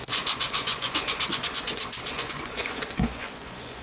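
Hand spray bottle spritzing the soap embed in quick pumps, a fast train of short hissy sprays about eight a second. Then a single thump near the end.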